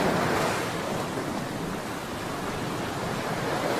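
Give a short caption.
Electric high-speed floor burnisher running with its pad on polished concrete.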